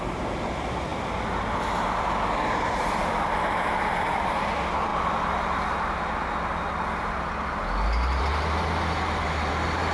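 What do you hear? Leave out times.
Road traffic passing through an intersection: cars driving by with steady tyre and engine noise.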